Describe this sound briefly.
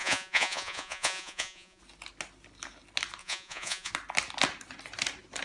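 Paper envelope rustling and crinkling as hands turn it over and open its flap, in a run of irregular short rustles.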